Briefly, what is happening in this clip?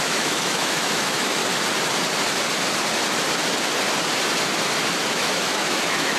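Steady rushing of a tall waterfall heard from a distance: an even hiss of falling water that holds at one level throughout.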